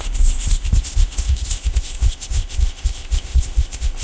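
Fingers and hands rubbing and brushing close around a Blue Yeti microphone: a continuous, fast rustling hiss with deep rumbles from the hands moving right at the mic.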